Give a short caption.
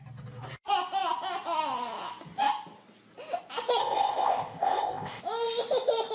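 A baby laughing hard, in repeated fits of high-pitched belly laughter with short pauses between them.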